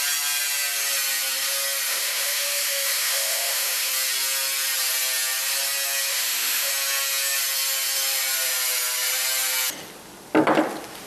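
Bench grinder motor running with a buffing wheel spinning: a steady hum with a hiss above it. It cuts off abruptly about nine and a half seconds in, and a moment later there is one loud knock.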